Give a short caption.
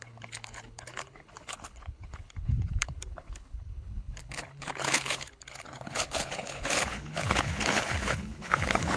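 Plastic packaging crinkling and rustling in irregular bursts as rice bran powder is poured from a packet onto a plastic rice sack and worked by hand.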